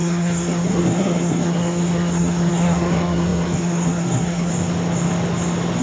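A cricket chirping steadily in the background, with high chirps about twice a second, over a steady low hum.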